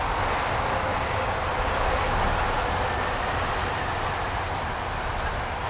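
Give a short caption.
Steady city street ambience: a continuous rumble and hiss of passing traffic, at an even level throughout.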